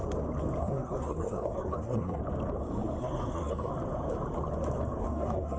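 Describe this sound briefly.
Underwater noise recorded through a camera's waterproof housing: a dense, muffled rumble and crackle.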